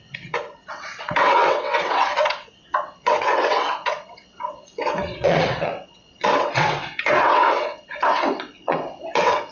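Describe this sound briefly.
A spoon stirring thick gravy in a cooking pot, mixing in freshly added ground spices.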